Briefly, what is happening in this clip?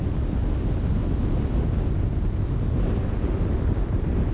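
Steady wind buffeting the microphone over the wash of open sea waves.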